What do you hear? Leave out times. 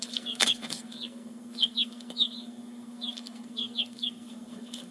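Silkie chickens making short, high calls, often several in quick succession, over a steady low hum, with scattered sharp clicks.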